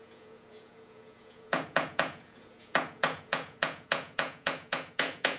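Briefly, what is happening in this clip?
Small tack hammer driving small nails into the bottom rails of a wooden beehive frame: a few light taps.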